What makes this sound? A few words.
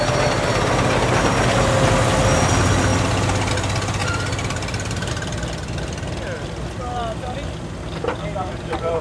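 car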